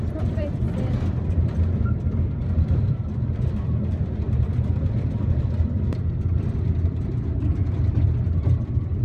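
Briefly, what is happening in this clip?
Small passenger train carriage running along its track: a steady low rumble.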